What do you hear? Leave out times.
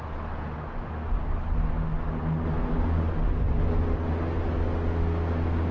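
Steady road-traffic noise.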